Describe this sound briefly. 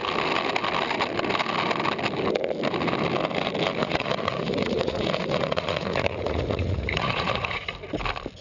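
Longboard wheels rolling fast over asphalt, picked up by a camera mounted on the board's deck: a steady rolling rumble and hiss, with many small clicks from the rough road surface and seams.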